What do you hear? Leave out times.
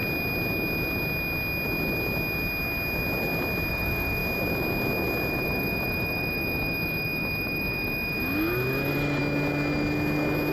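FPV Raptor RC plane's electric motor heard from the onboard camera.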